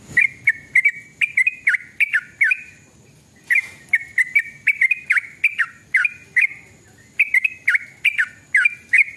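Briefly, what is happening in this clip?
Yellow-vented bulbul singing in long bouts of rapid, chattering, bubbling notes, one bout after another with short pauses between.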